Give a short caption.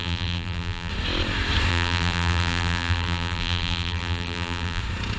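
Dirt bike engine heard from a helmet-mounted camera while racing a motocross track, its revs rising and falling repeatedly as the throttle opens and closes.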